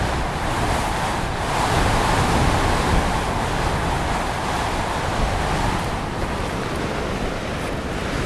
Vebron, France - Gargo mount
Climbing the Gargo mount. This is the most powerful wind I ever knew, with 130 km/h wind and 180 km/h bursts. I had to creep as it was strictly impossible to walk. It was, for sure, a beautiful place !